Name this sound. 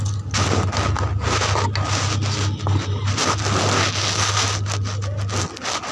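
handling noise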